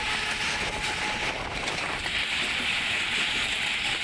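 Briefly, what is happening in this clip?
Passenger train coaches running at speed, heard from a coach window: a steady rumble of wheels on rails mixed with the rush of air.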